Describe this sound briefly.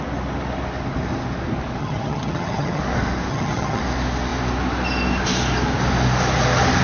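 Articulated lorries driving past close by one after another, their diesel engines running under load over tyre noise on the road.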